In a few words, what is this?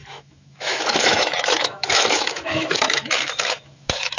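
metal parts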